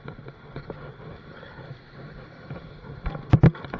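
Rusty bicycle being hauled up over a railing: scattered rattles and knocks as it scrapes up, then two loud knocks close together about three and a half seconds in as it strikes the railing.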